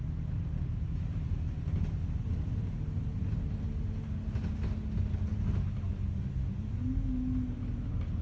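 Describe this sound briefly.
Alexander Dennis Enviro200 single-deck bus under way, heard from inside the saloon by the front doors: a steady low engine and road rumble.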